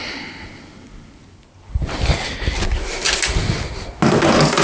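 Shuffling and handling noises, then a little over four seconds in a sudden loud clatter as a fishing rod is shoved into a plastic swing-lid trash can, knocking the lid open.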